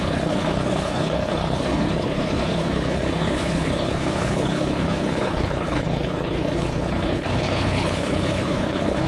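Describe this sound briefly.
ATV engine running steadily under way.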